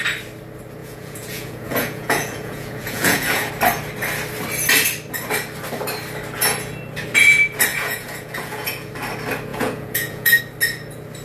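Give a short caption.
Small metal partition hardware clinking and tapping as it is handled and fitted at a toilet-partition pilaster.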